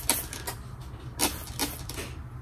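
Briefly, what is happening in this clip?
Hand-pumped trigger spray bottle spritzing soapy water onto pipe fittings, a quick irregular string of short sprays. The soap solution is being applied to find leaks on a pressurized cylinder.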